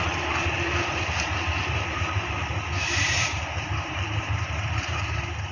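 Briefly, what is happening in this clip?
A KAI diesel-electric locomotive running away along the track.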